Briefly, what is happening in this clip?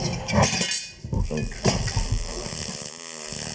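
Metal clanking as sheet steel is cut on a hand-lever bench shear.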